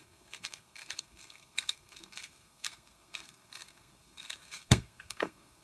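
A 3x3 Rubik's cube being turned by hand, its plastic layers making irregular quick clicks and rattles, most likely during the scramble. A heavier knock comes about five seconds in as the cube is set down on the mat.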